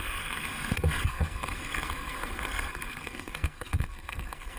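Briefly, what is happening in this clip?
Sit-ski (monoski) sliding down a groomed slope.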